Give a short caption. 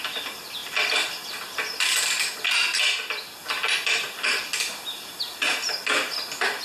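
Irregular metallic clicks and scrapes of hand tools working on a lawn mower engine as the carburetor's mounting bolts are tightened down.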